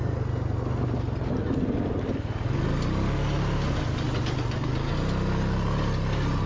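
Four-wheeler (ATV) engine running as it is ridden over a rough dirt and rock track. Its note rises about two and a half seconds in, then drops and climbs again near the end.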